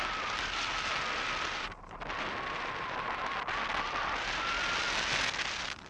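Rushing airflow buffeting the microphone of a camera mounted on a hang glider's wing in flight, with a faint high whistle wavering just above a kilohertz. The rush drops out briefly twice and eases near the end.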